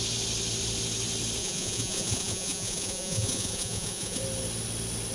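Chorus of cicadas: a continuous high-pitched buzzing hiss that slowly fades, with a thin steady high whine above it.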